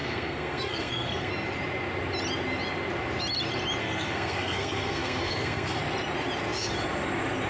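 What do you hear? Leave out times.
Small birds chirping in short, scattered calls over a steady low background rumble.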